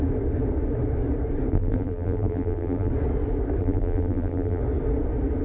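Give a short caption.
Wind rushing over a bicycle-mounted camera's microphone at racing speed: a loud, steady, deep rushing noise.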